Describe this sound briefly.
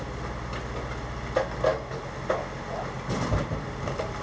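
Skid steer's diesel engine running steadily while driving a firewood processor attachment.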